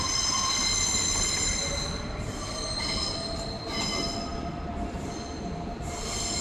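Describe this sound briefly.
Electric suburban trains moving slowly through curved track.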